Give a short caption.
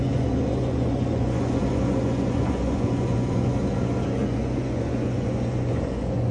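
Steady diesel engine drone of a volumetric concrete truck and a Reed B50 trailer-mounted concrete pump running together, while the truck's mixing auger feeds fresh concrete into the pump's hopper.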